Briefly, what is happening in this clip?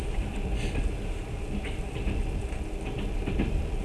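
Moving train heard from inside a passenger carriage.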